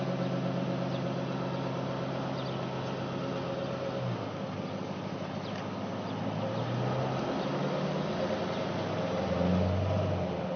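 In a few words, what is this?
truck engine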